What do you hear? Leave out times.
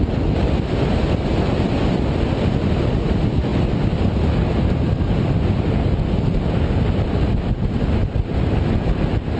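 Wind rushing over the microphone of a moving motorcycle at road speed, a loud steady rush with a few brief dips, with the ride's engine and road noise blended underneath.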